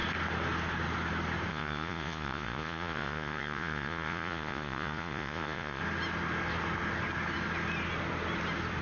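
John Deere 6150R tractor's six-cylinder diesel engine running steadily under load, pulling a five-furrow reversible plough. A flock of gulls calls over it, with a cluster of high calls right at the start and scattered calls after.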